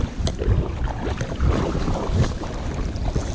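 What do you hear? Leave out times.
Wind buffeting the microphone in uneven gusts, over small waves lapping at the shore.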